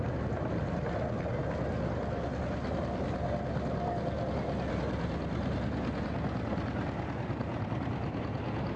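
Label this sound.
locomotive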